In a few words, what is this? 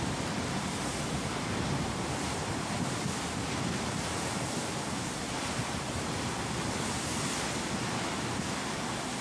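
wind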